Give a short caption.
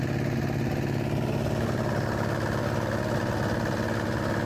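A boat's single-cylinder diesel engine running steadily at a constant speed.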